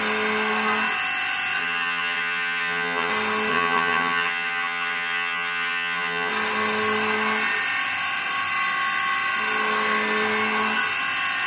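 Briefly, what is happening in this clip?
CNC router spindle with a small end mill side-milling 304 stainless steel, running steadily.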